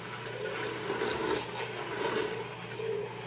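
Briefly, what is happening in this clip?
Vitamix immersion blender running in a pot of roasted tomato soup.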